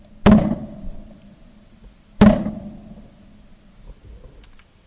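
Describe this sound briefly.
Shotgun blasts heard from a barrel-mounted camera, so they come through as sharp thuds with a short ring.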